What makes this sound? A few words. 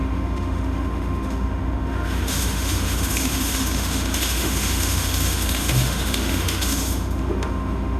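water tap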